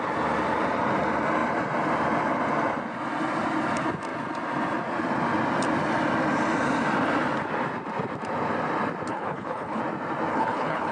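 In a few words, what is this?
car engine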